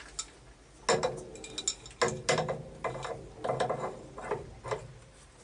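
Steel adjustable wrench clinking and clanking against a metal pipe fitting as it is set and adjusted on the plumbing: a string of sharp metallic clicks starting about half a second in.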